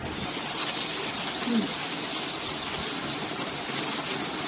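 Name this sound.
griddle sizzle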